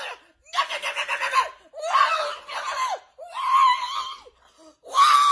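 A person screaming in a run of high-pitched shrieks, each about a second long with short gaps between. One about a second in is broken up into quick pulses, like a shrieking laugh.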